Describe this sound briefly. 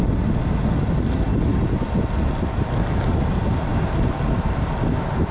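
Steady wind rush over the microphone of a road bike descending at about 35–40 mph. A faint high whine comes and goes in several stretches.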